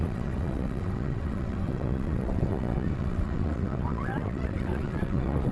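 Electric rack-railway railcar of the Drachenfelsbahn running along the cog track, a steady low rumble of motor, wheels and rack gearing heard from inside the car. A few brief higher-pitched rising sounds come in about three and a half seconds in.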